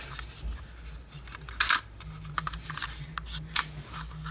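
A red plastic Beyblade Burst launcher being handled and turned over, with two sharp plastic clicks, about one and a half seconds in and about three and a half seconds in.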